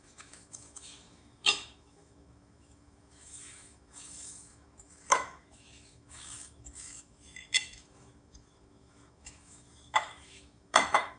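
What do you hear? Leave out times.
Hands handling and shaping soft bread dough on a marble worktop: scattered soft pats, presses and rubbing sounds, with a few sharper taps against the stone.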